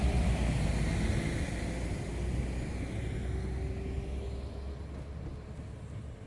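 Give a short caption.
Class 197 diesel multiple unit pulling away from a station under power and passing close by.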